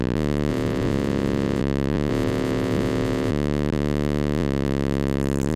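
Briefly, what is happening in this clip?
Four Vibe BlackDeath 15-inch car-audio subwoofers in a van playing very loud, deep, sustained bass notes.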